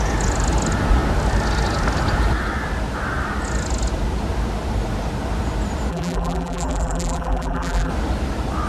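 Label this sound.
wren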